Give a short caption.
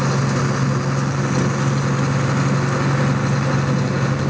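Tractor engine running at a steady pace, heard as a constant low hum while the tractor steers itself along a line.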